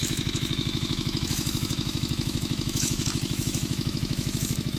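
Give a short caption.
An engine running steadily at an even speed, a low rapid chugging, with scattered light clicks over it.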